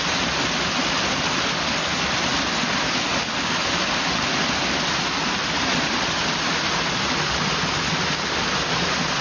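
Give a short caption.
A stream of water flowing, a steady, even rush of running water.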